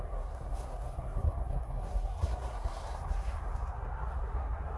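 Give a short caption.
Steady low hum and faint wash of a running reef aquarium's pumps and water flow.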